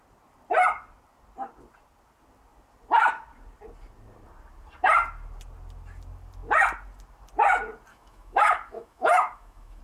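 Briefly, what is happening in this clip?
Small dogs barking while play-fighting.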